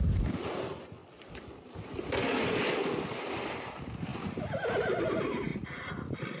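A horse neighing about five seconds in, a wavering call falling in pitch. Earlier, feed pellets pour from a sack into a tub, and a loud rushing noise comes about two seconds in.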